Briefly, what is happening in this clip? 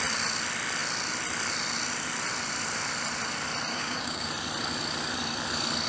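Draper D20 cordless portable pressure washer running, its battery-driven pump giving a steady high whine as it sprays soapy foam from the attached foam bottle.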